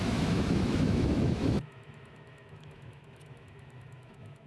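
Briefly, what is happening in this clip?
Street traffic at an intersection, heavily buffeted by wind on the microphone.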